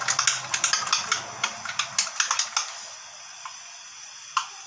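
Metal spoon beating raw egg in a small bowl: fast, light clicking taps of the spoon against the bowl, several a second, which stop about halfway through, with one more tap near the end.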